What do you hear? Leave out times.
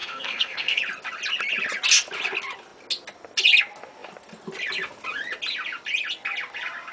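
A flock of budgerigars chattering and chirping.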